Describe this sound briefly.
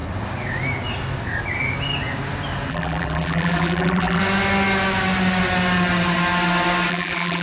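Birds chirping briefly.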